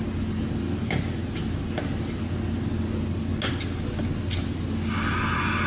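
Kitchen knife slicing through a block of Spam on a wooden cutting board, the blade knocking the board in a few sharp, sparse clicks, the loudest about halfway through. A steady low hum runs underneath, and a short hissing noise comes in near the end.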